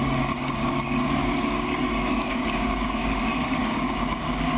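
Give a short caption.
Spec Racer Ford race car engine running hard through the lap.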